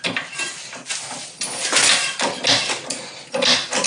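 A few irregular clanks and knocks with some scraping, from hands-on work under a car. The loudest knocks come about halfway and three-quarters of the way through.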